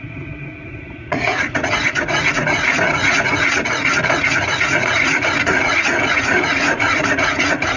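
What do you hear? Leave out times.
A spoon stirring and scraping around an aluminium saucepan of thick, boiling jaggery syrup, with the syrup sizzling as it cooks down to golden syrup.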